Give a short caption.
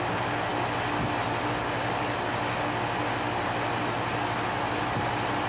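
2001 Carrier 5-ton air conditioner running steadily: a constant hum with an even rushing noise over it, unchanging in level.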